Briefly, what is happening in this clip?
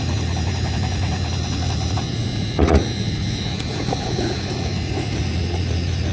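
Permanent-makeup pen machine running with a steady hum while its needle is worked in rapid shading passes over a latex practice skin.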